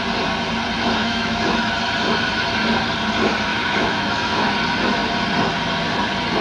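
Steam locomotive moving slowly along the platform road, a steady hiss with faint regular beats about twice a second.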